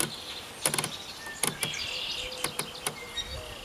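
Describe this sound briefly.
Scattered light clicks and a couple of short rustles as a hand handles a manual typewriter at its carriage end, with faint chirping in the background.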